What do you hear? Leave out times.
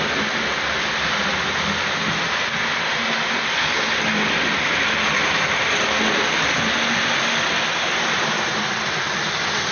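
Electric model trains running on a model railway layout: a steady rolling and running noise with a faint low hum.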